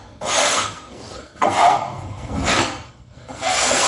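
Wide steel drywall knife dragged across a wall, spreading a skim coat of joint compound over textured drywall: about three long scraping strokes with short pauses between.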